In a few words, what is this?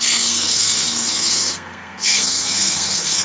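hairspray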